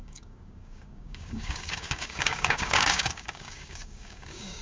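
Printed paper sheets rustling and crinkling as they are handled, a dense crackle for about two seconds in the middle.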